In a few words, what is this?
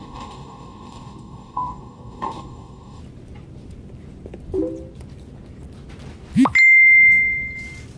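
chime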